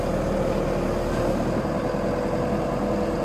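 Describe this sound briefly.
JCB JS140 tracked excavator's diesel engine running steadily, with a steady whine over the engine rumble.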